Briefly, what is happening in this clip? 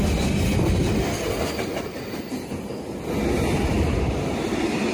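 Container freight train's wagons rolling past at speed, wheels clattering on the track with a continuous rumble.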